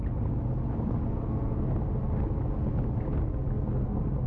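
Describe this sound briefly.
E-bike ride noise at steady speed: a constant low rumble with a steady hum that holds its pitch.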